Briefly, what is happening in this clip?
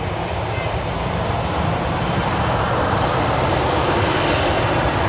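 Airbus A330-303's General Electric CF6-80E1 turbofan engines roaring as the airliner rolls down the runway after landing.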